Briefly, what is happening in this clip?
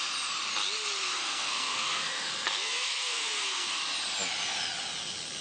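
Electric angle grinder with a wire wheel scrubbing rust off steel prop shaft fittings.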